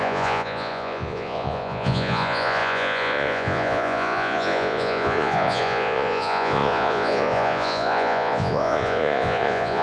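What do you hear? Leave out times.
A basketball being dribbled on a hardwood gym floor during game play, under a steady background of crowd chatter that carries in the gym.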